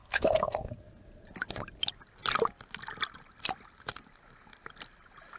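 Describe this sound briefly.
Water sounds around a spearfisher's camera: low, muffled gurgling and swishing while underwater.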